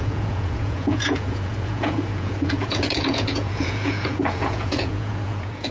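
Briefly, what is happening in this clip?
A machine-tool electric motor runs with a steady low hum, with scattered light metallic clicks and taps over it.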